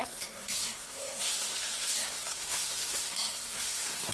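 Egg omelette patties sizzling on a flat steel griddle, with the clicks and scrapes of a metal knife and spatula cutting and turning them against the plate.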